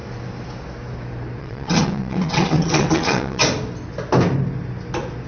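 A run of sharp metallic clatters and knocks over about three seconds, from tools and metal fittings being handled inside an electrical distribution panel, over a steady low hum.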